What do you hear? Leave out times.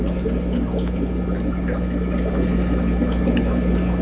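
Aquarium water running and trickling steadily over a constant low electric hum.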